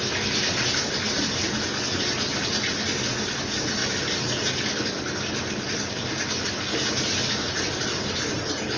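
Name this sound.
bathtub faucet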